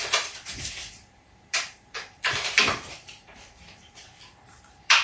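Baby macaque gnawing on a hard black plastic stick: a few short scraping noises of teeth on plastic, the loudest about two and a half seconds in and again near the end.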